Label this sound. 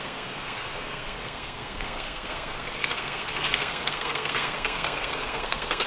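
ambient noise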